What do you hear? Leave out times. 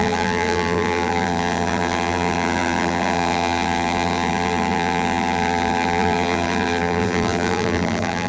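A motor running steadily.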